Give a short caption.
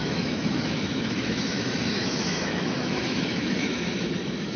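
Union Pacific freight train of open-top cars rolling past: a steady rumble and clatter of wheels on rail, with a faint high wheel squeal at times.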